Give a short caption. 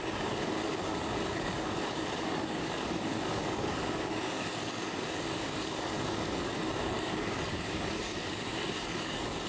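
Turbine helicopter running on the ground with its rotors turning: a steady, loud engine and rotor noise.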